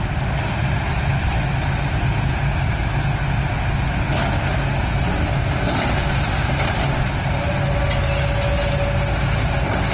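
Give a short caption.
Tracked demolition excavator's diesel engine running steadily.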